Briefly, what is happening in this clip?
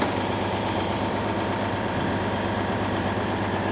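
Tanker truck's diesel engine idling steadily, with a few small knocks over it.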